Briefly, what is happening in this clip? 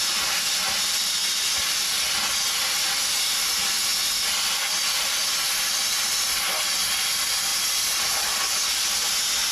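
Hypertherm plasma cutter cutting through steel square tubing: a continuous, steady hiss from the torch.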